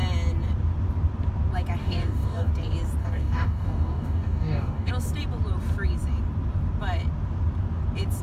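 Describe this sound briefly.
Steady low drone of a Chevrolet van's engine and tyres at highway speed, heard from inside the cabin, with conversation over it.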